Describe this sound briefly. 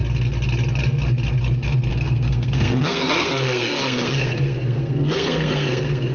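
Car engine running loud and steady.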